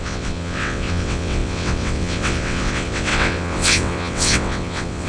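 Eurasian otter biting and chewing a freshly caught rat: faint, irregular crunching clicks, with a couple of louder crunches about four seconds in.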